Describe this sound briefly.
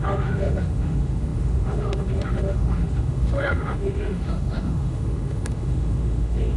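A car driving, heard from inside the cabin.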